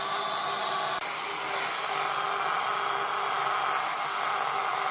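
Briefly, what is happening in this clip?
Makita handheld circular saw cutting through a thick wooden slab, its motor whine dipping and recovering in pitch as the blade bites into the wood. The sound changes abruptly a few times.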